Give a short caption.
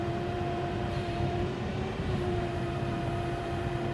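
Dodge Ram 5500 bucket truck's 6.4-litre gas V8 running steadily, with a steady whine over the engine note that dips briefly a few times.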